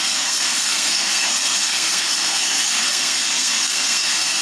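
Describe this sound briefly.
Coffee-Tech FZ-94 lab coffee roaster running mid-roast: a steady whoosh of its fan and the turning drum with the beans tumbling inside, with a few faint ticks.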